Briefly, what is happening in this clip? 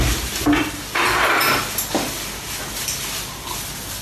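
Kitchen handling noises.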